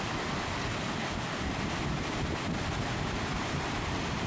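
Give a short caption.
White-water rapids rushing steadily, with large standing waves breaking, and wind buffeting the microphone.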